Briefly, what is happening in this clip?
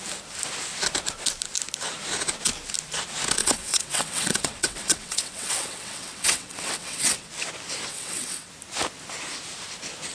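Knife blade shaving thin curls down a dry wooden stick to make a feather stick: a long series of short, sharp scraping strokes at irregular spacing.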